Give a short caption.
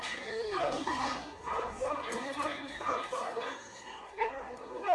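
A dog whining and yipping.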